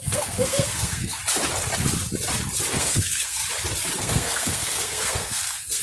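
Shallow seawater sloshing and splashing against rocks as a mesh net is dipped and pulled through it. About half a second in there is a short run of four or five quick, high chirps.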